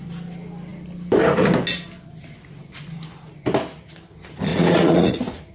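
Handling of plastic furniture and a dish: a loud knock about a second in, as of a plate set down on a plastic table, then a small plastic chair scraped across a tiled floor for about a second.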